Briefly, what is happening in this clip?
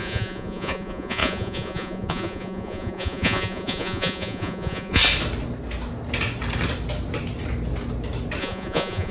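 Sharp clicks and snaps from handling a bike handlebar and its plastic mudguard.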